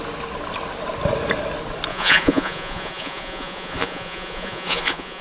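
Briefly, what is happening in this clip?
Muffled underwater water noise picked up through a compact camera's waterproof housing, with scattered faint clicks and crackles.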